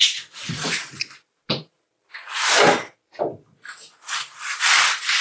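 A door being opened amid short scuffs and rustles of someone moving about the room; a longer swishing scrape comes about four seconds in.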